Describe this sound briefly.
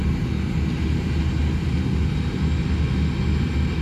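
Combine harvester working in the field, heard as a steady low engine drone with a faint steady whine above it.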